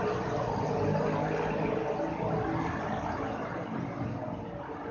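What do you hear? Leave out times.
A motor vehicle passing on the street close by.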